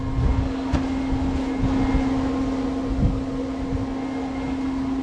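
Maple sap boiling hard in the flat pan of a wood-fired evaporator, under a steady fan-like mechanical hum, with a few dull low thumps.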